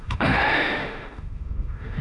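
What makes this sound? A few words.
breathing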